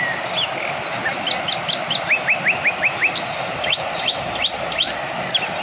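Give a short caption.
Several forest birds calling over a steady background hiss, many of them in fast trills of short, evenly spaced notes.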